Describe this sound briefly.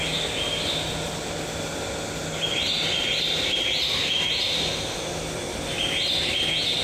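Bird chirping in short bursts of high notes.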